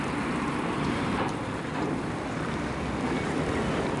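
Freight train of open gondola wagons rolling across a street level crossing: a steady rumble of steel wheels on rail, mixed with street traffic.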